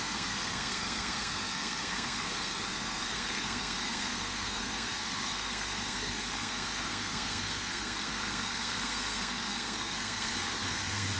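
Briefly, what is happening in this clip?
GE90-115B turbofan engine spooling up during a ground run-up after a water wash, which clears water from the engine core.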